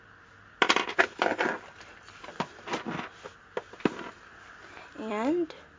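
Small plastic dollhouse toys and doll accessories being handled: a scatter of light clicks and knocks over a few seconds, followed near the end by a brief rising hum from a person's voice.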